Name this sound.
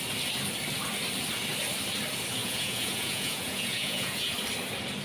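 frying pan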